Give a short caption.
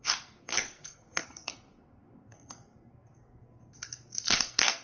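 Duct tape being pulled off the roll and torn.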